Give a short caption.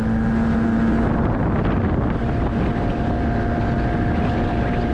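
Outboard motor on a 1998 Ranger bass boat, running well on a freshly rebuilt carburetor and new spark plugs.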